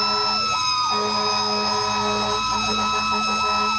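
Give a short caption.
Fire engine sirens sounding continuously.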